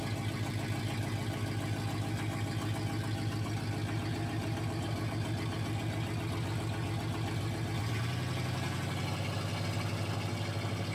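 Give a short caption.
A 1955 Pontiac truck's engine runs steadily under way, heard from inside the cab.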